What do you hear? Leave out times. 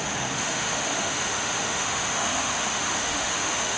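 Steady hiss with a constant high whine running through it and no distinct events.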